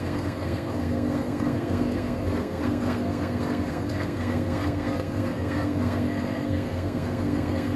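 Wire whisk beating a thick cocoa mixture in a non-stick pot, its wires ticking and scraping against the pan in quick, irregular strokes. Under it runs a steady mechanical hum.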